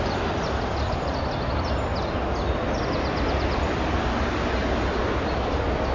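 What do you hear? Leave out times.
Steady outdoor background rumble and hiss.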